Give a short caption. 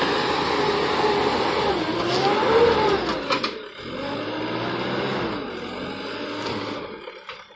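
JCB 3DX Eco Xpert backhoe loader's diesel engine working under load while pushing soil with the front bucket, its pitch rising and falling repeatedly.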